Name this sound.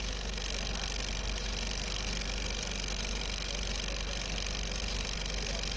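hum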